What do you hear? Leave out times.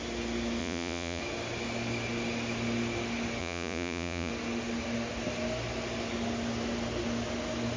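CPTM electric commuter train at the platform, humming steadily with a low drone and two held tones.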